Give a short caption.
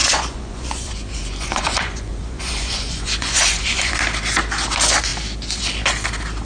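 Pages of a paperback workbook being flipped and turned by hand: a string of short paper rustles and swishes.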